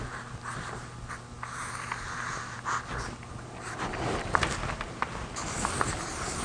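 Marker pen drawing on a spiral notebook page: faint scratching strokes, with a few light clicks in the second half.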